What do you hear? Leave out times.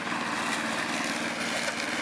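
Small engine of a radio-controlled rotary lawn mower running steadily as it cuts long grass.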